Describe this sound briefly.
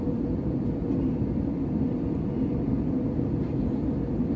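Steady cabin noise of a jet airliner in flight, heard inside the cabin by a window over the wing: a deep, even rumble of engines and airflow with a steady hum on top. A few faint clicks come through here and there.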